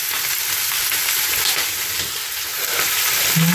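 Chicken thigh frying skin side down in an unoiled frying pan: a steady sizzle with scattered sharp crackles.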